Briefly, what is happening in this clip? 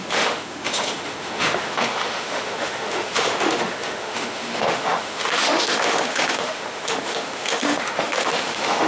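Irregular soft knocks, clicks and rustles of a small video camera hanging from balloon strings as a cat paws at the strings and the camera swings and bumps.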